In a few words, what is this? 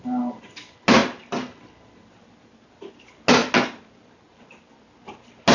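water bottle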